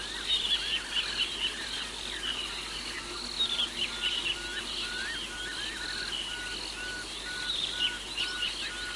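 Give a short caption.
Dense night chorus of frogs and insects: many short, high chirps overlapping without a break.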